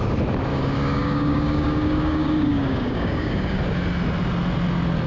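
Small motorcycle engine running while riding, its pitch rising slightly and then dropping about two and a half seconds in as the throttle is eased off, then running on at a lower pitch.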